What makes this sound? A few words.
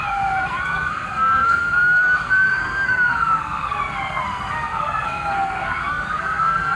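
siren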